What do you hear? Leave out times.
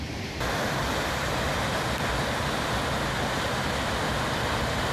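Steady rushing of water in a rocky canyon.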